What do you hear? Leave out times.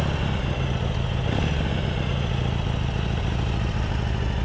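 Harley-Davidson Sportster SuperLow 883's air-cooled V-twin running steadily through its stock exhaust.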